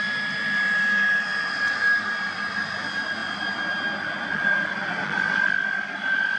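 MiG-15UTI two-seat jet's centrifugal-flow turbojet running as it taxies: a steady high whine over a rushing hiss, drifting slightly lower in pitch.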